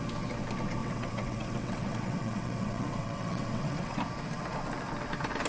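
Gauge 1 brass model of the E 71 electric locomotive rolling along the track, its drive motor and gearing giving a steady low hum with faint ticking.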